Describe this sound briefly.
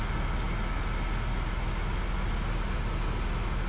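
Tour helicopter in flight, heard from inside the cabin: a loud, steady drone of rotor and turbine engine with a faint steady whine above it.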